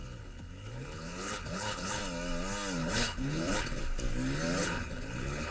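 Enduro dirt bike engine revving up and down in quick repeated throttle bursts as it climbs a steep, rocky forest slope, getting louder as the bike comes closer.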